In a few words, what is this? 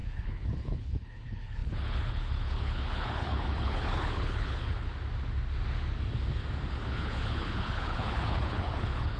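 ship wake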